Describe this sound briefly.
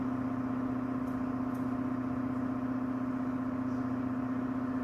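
Steady machine hum, a constant low drone that does not change, with a few faint clicks here and there.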